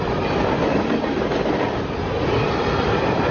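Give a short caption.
Freight cars of a long mixed manifest train rolling past at speed.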